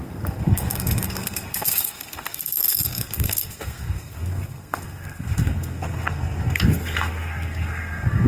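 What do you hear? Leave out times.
Walking noise: irregular low thumps and rustle from footsteps and a handheld camera moving.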